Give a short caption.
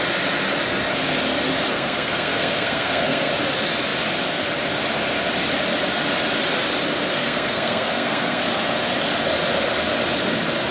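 Steady background hiss and hum of the cattle shed.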